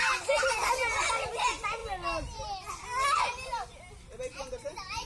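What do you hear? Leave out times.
A group of children shouting and calling out excitedly over one another.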